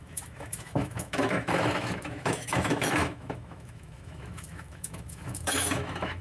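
Dishes and cutlery clinking and rattling in a kitchen sink during hand washing-up, in several short bouts, with a sharp, louder clatter about six seconds in.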